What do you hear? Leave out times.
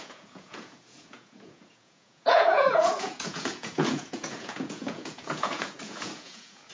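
Italian greyhound barking and yelping excitedly at feeding time, over clicking and clatter.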